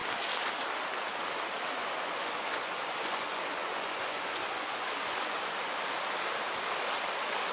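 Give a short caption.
Small rocky brook running over stones and riffles, a steady rushing of water.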